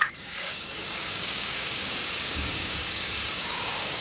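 Shower spray running, a steady hiss of water that fades in within the first second.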